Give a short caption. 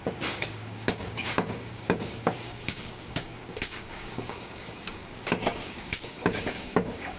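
A butcher's cleaver chopping goat meat and bone on a wooden block.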